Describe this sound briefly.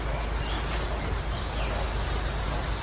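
Rural field ambience: birds chirping on and off and insects keeping up a thin high steady buzz with pulsing trills, over a steady low rumble.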